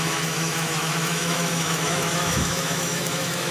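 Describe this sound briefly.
Small homemade quadcopter's brushless motors and propellers whirring steadily as it hovers low in barometer altitude hold, drifting slowly sideways.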